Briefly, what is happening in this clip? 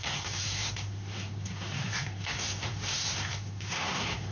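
Palette knife scraping and smoothing cake batter in a foil baking tray, in short irregular strokes.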